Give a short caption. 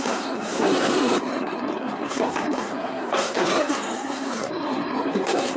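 A plate being handled.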